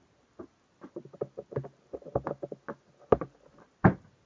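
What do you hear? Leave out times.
Hockey stick and puck on a plastic shooting surface: bursts of stickhandling.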